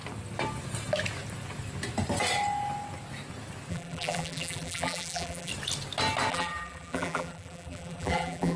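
A ladle stirring thin gravy in a stainless steel pot and knocking against its side, giving sharp metallic clinks that ring briefly; the two loudest come near the end. A steady low hum runs underneath.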